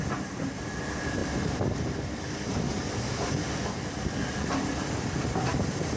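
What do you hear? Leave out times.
Takeuchi TB290 excavator running steadily as it digs, its diesel engine and hydraulics making a continuous heavy mechanical din.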